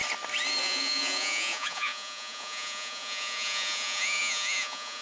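Electric drill boring pilot holes in a thin aluminum strip, its motor whining in two runs of about a second and a half each, the pitch creeping up during the first.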